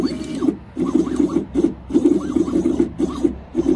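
Two stepper motors turning an Etch-a-Sketch's knobs under CNC control, running in short moves with brief pauses between them. The whine rises and falls in pitch as the motors speed up and slow down.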